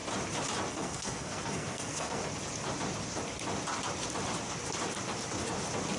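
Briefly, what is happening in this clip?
Outdoor storm ambience: a steady hiss with scattered, irregular sharp ticks and taps throughout.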